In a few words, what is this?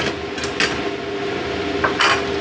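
dishes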